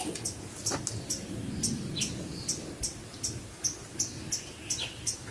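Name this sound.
bird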